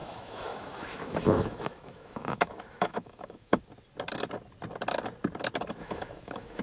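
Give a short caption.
Small ratchet with a 5.5 mm socket clicking in short, irregular runs of sharp metallic clicks as a screw is backed out.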